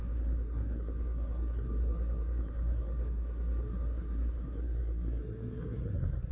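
R-410A air conditioner's outdoor condensing unit running steadily after being recharged, a deep compressor-and-fan hum with a faint steady whine that stops about four and a half seconds in. Near the end the sound turns uneven, with a few bumps and swells.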